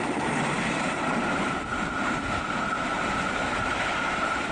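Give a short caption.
Diesel-hauled passenger train passing close at speed.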